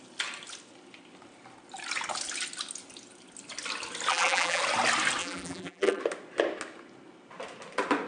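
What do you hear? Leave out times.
Water running and pouring into a kitchen sink as fresh herbs are rinsed in a salad spinner.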